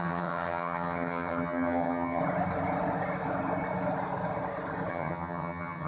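World Star WS7.0 Plus rice combine harvester running steadily as it moves away through the paddy field, its engine hum fading gradually.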